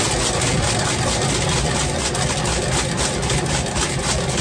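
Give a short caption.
Paint-pouring spinner turntable whirling a canvas on its support arms: a steady whirring rattle with a fast, even pulse.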